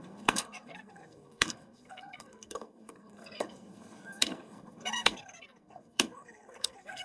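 Sledgehammer blows smashing a scrap cast-metal electric motor end cover on hard dirt: about five sharp, irregularly spaced strikes. Wavering, meow-like calls can be heard between the blows.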